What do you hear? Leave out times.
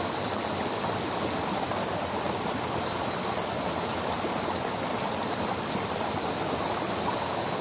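Steady rush of a gently falling waterfall and its clear stream. A high trilling comes and goes in short spells above the water.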